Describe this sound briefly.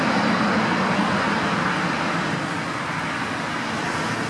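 Jet engine noise from a landing Boeing 777-200LR with GE90 engines as it touches down and rolls out along the runway.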